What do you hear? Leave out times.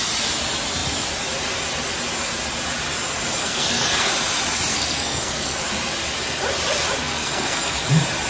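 Handheld hair dryer blowing steadily on wet hair being brushed straight with a round brush, its hiss swelling and easing as it is moved along the hair.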